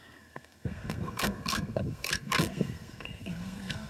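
Wind noise on the microphone with indistinct low voices, and four sharp clicks in quick succession a little over a second in.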